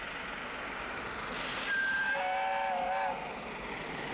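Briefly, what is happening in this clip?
Peppercorn A1 Pacific steam locomotive 60163 Tornado passing at speed with a train of coaches.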